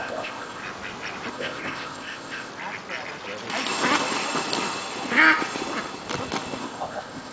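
Domestic ducks quacking repeatedly while a herding dog moves the flock. A louder, noisier stretch comes about halfway through.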